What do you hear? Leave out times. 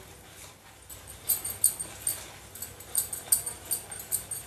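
Metal spoon stirring milk into crushed Oreo biscuit batter in a plastic bowl.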